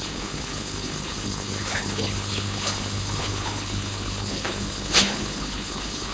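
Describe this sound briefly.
Bath tap running into a bubble-filled bath, a steady hiss of pouring water. A few short sharp noises come from a dog moving about in the water.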